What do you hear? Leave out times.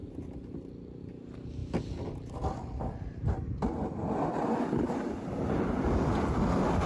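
Wide snow-pusher shovel blade scraping along a paved driveway and shoving snow, in repeated long pushes with a few sharp knocks of the blade.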